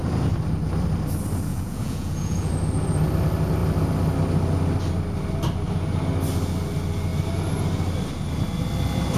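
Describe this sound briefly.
Volvo B7RLE bus's six-cylinder diesel heard from inside the saloon, running under load.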